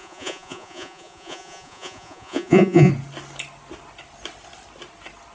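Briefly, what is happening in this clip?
A rice cake topped with chocolate spread and jelly sweets being bitten and chewed.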